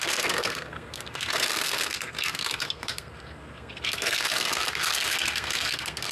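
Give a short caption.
Ark clams (sò lông) tipped from a plastic colander into a metal pot of boiling water, their shells clattering and rattling against each other and the pot in three long bursts with sharp clicks between.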